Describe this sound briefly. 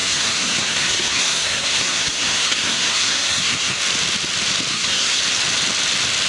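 Microlight aircraft's engine and propeller running steadily at cruise power, mixed with rushing wind in the open cockpit.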